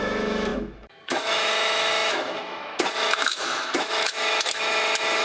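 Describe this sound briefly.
Hydraulic press running with a steady hum while its ram crushes a plastic toy ambulance, with sharp cracks of breaking plastic.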